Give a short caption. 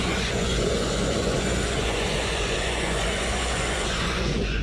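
Abrasive grit blasting: compressed air and grit rushing out of a hand-held blast nozzle against a steel truck frame, a loud steady hiss over a low rumble.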